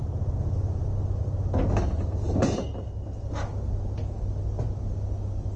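A few sharp knocks and clanks from climbing a ladder and handling metal chimney pipe, over a steady low rumble.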